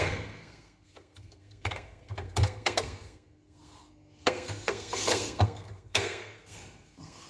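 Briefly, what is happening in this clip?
Irregular clicks, knocks and rattles of plastic parts being handled on a new Haier top-loading washing machine, its lid and drum moved by hand.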